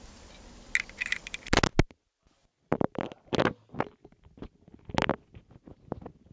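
Scattered clicks, knocks and scrapes. The loudest is a quick cluster of sharp knocks about one and a half seconds in, with shorter knocks and scrapes following over the next few seconds.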